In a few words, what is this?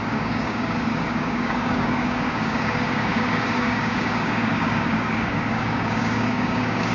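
bulldozer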